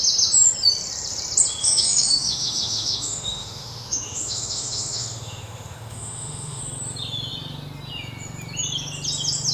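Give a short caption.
Birds calling.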